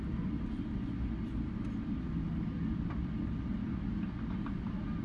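Steady low rumble in the cabin of a Boeing 777-300 rolling along the runway after touchdown, from engine and landing-gear noise, with a few faint rattles.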